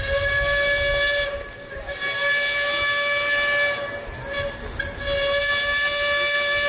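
Steam whistle of the saddle-tank locomotive Flagg Coal 75, blown as two long blasts, a short one and a final long one: the long-long-short-long grade-crossing signal.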